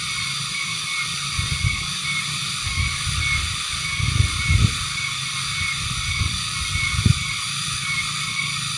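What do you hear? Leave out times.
Steady hiss with a faint pulsing high tone in it and a low rumble underneath, broken by scattered short low thumps.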